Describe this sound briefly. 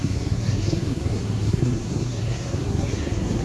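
Steady low rumble of distant road traffic.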